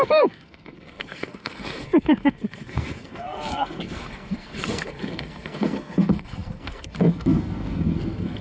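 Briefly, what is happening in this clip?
Water lapping and sloshing against a drifting jet ski, with wind on the microphone.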